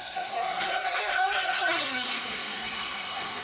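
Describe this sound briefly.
Arowana RC speedboat's brushless electric motor running at full throttle.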